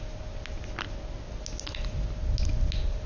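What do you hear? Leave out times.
Close-miked mouth sounds.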